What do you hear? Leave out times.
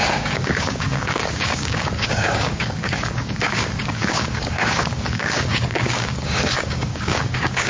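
Footsteps of a person walking steadily over outdoor ground, with irregular short scuffs and crunches throughout and a low steady rumble underneath.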